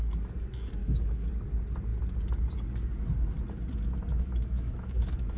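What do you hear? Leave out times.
Suzuki Jimny heard from inside the cabin as it crawls over a rutted dirt track.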